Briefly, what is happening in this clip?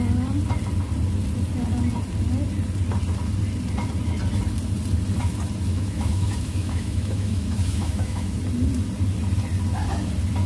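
Eggplant, chili and garlic sizzling in a granite-coated frying pan as a nylon slotted spatula stirs and turns them, with light scrapes and taps of the spatula on the pan. A steady low hum runs underneath.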